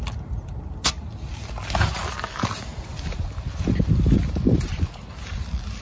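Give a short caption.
Footsteps crunching on gravel and handling noise.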